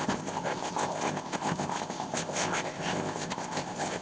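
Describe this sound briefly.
Horses' hooves clip-clopping at a walk on a track and paved lane, heard from the saddle, a steady run of irregular hoof strikes.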